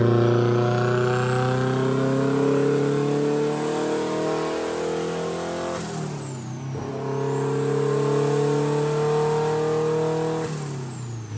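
Turbocharged Volvo Red Block four-cylinder revving hard under load on a chassis dyno, its pitch climbing steadily with a rising turbo whistle. It lets off briefly about halfway, pulls up through the revs again, then backs off near the end as the turbo whistle falls away.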